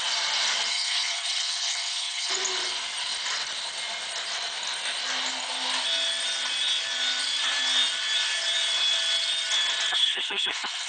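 Battery-powered toy trains running on plastic tracks: the small electric motors whir and the wheels rattle on the rails in a steady buzzing clatter. A faint steady high tone joins in about five and a half seconds in and stops near the end.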